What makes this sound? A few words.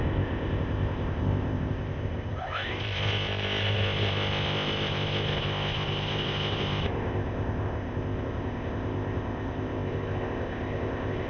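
model airplane motor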